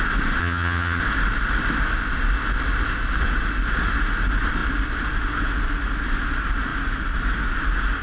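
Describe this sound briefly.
Steady wind and road noise while riding a bike.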